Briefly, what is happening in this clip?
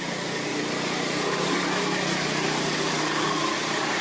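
A motor vehicle passing.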